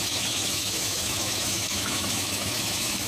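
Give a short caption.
Onion, tomato, ginger and garlic sizzling as they fry in hot oil in a pan.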